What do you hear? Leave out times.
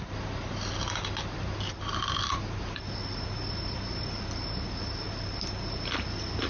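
Crisp crunching bites and chewing of raw vegetables close to the microphone, coming in short scattered bursts.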